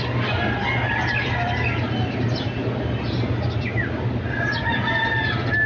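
Birds calling: scattered short chirps and pitch glides, then one drawn-out call about four and a half seconds in. A steady low hum runs underneath.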